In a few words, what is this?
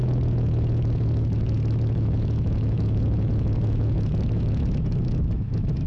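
aircraft engine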